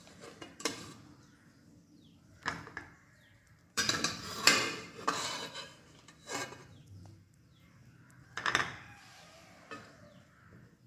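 Perforated steel skimmer scraping and knocking against an aluminium pressure-cooker pot as boiled taro pieces are scooped out of the cooking water, a series of separate clinks at irregular intervals, the loudest bunch about four seconds in.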